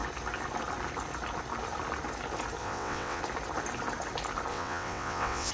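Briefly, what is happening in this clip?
Fish curry with potatoes and green chillies simmering in a pot on a gas hob: a steady bubbling hiss with a few small pops scattered through it.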